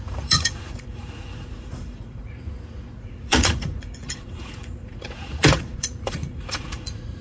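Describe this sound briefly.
A new car seatbelt and its packaging being handled: a string of sharp clicks and knocks.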